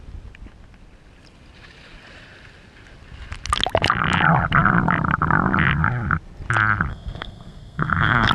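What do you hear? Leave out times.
Water sloshing and bubbling around an underwater camera housing, with knocks and clicks against it, heard muffled as from below the surface.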